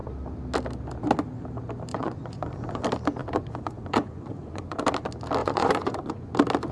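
Scissors snipping at a clear plastic blister tray, with scattered sharp clicks and crinkling of the stiff plastic as it is cut and flexed; the crackling gets denser in the last couple of seconds.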